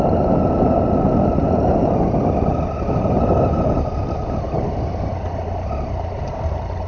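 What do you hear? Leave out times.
Triumph Tiger 800's three-cylinder engine running under way on a gravel track.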